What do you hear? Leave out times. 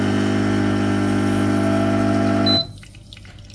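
Karaca Coffee Art 1101 espresso machine's pump humming steadily as it pushes water through a single-shot portafilter to brew an espresso.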